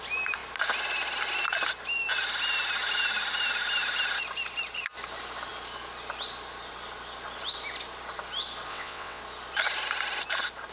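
High animal chirps: a fast, regular run of arching notes for the first four seconds or so, then a few separate rising chirps and a thin high whistle held for about a second and a half, with a short run of chirps again near the end. A single sharp click about five seconds in.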